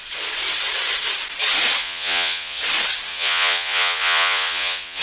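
High-pressure water jet spraying against a helicopter cabin in a watertightness test, a hissing rush that swells and fades about twice a second as the jet sweeps across.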